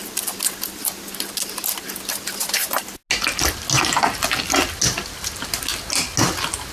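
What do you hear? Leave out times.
Clear slime made from glue and boric acid activator squelching and popping wetly as hands knead it in a steel bowl with liquid.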